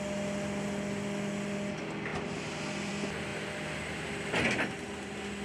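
Rear-loading garbage truck's engine and hydraulic bin lifter running with a steady hum, its pitch holding with small breaks. A short burst of clatter comes about four and a half seconds in.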